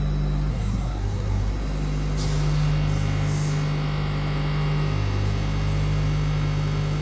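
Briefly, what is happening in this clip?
A steady low hum made of several low tones.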